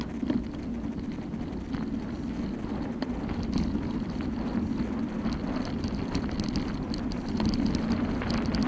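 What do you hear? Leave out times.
Mountain bike rolling fast down a dirt track: a steady rumble of tyres on the dirt, with crackling grit and rattles from the bike throughout.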